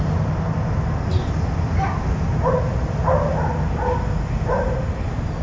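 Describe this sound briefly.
A dog barking in short, repeated barks, in two spells of several barks each, over a steady low rumble.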